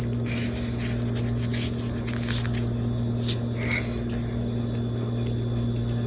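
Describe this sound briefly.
Sculpting tools scratching and scraping on Sculpey polymer clay in small, irregular strokes, over a steady low hum.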